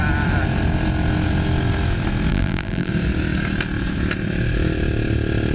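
Motorcycle engine running steadily while riding, a dense low rumble with a few light clicks near the middle; the engine note changes to a steadier hum about five seconds in.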